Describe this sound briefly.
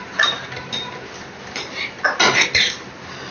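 Steel ladle clinking and scraping against a metal kadai as Maggi noodles are stirred in water: a run of faint, irregular clinks and scrapes.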